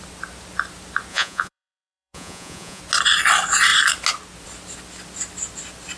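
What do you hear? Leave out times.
Small spatula scraping and crumbling pressed red eyeshadow powder in its plastic compact: a series of short, crisp scratches in quick runs.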